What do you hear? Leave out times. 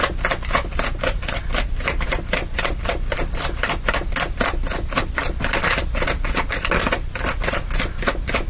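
A tarot deck being shuffled by hand.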